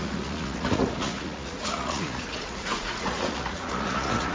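Steady low rumble and hiss of wind on the microphone, with faint voices now and then.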